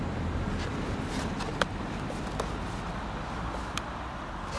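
A few sharp clicks and taps from a screwdriver and the plastic switch cover being handled, the loudest near the end, over a steady low outdoor rumble.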